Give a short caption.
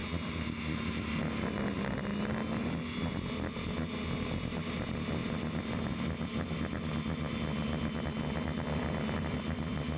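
FPV drone's motors and propellers running steadily, picked up close by its onboard camera, a constant whine whose pitch wavers slightly with the throttle over a rushing noise.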